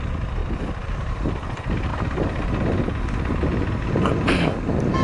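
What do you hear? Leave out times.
KTM Duke 390's single-cylinder engine running as the motorcycle pulls away at low speed, heavy with wind noise on the microphone.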